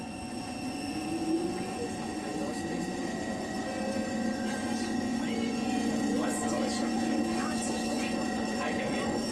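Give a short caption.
SMRT C151 train running, heard from inside the passenger car.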